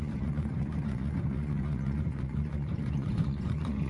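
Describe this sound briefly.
Small fishing boat's outboard motor running steadily at low trolling speed, an even low rumble.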